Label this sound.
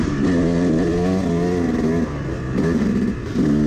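dirt bike engine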